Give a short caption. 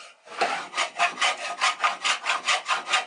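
Stanley hand plane shaving a thin sapele board held in a vise, a run of rasping strokes with short breaks between them, while the board is thicknessed down to a scribed line.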